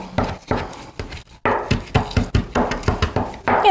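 Kitchen knife chopping lime zest finely on a cutting board: a run of quick, irregular taps, about four or five a second.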